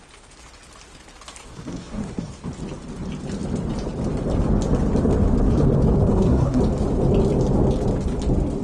Chem. des Ronferons, Merville-Franceville-Plage, France - Summer Thunderstorm
Rain, Thunderstorm and animals, Zoom F3 and two mics Rode NT55.
20 July 2022, 13:47